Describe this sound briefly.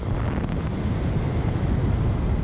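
Airflow rushing over the camera's microphone during a descent under an open parachute canopy.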